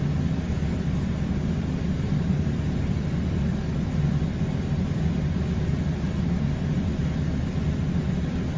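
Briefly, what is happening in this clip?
Steady low rumbling drone of an air conditioner running, unchanging in pitch and level.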